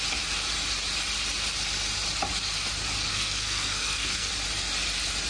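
Raw chicken pieces sizzling steadily in hot oil in a frying pan as they are stirred with a wooden spatula, seared until the meat turns from pink to white.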